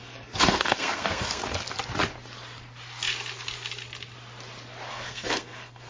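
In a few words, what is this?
feed bucket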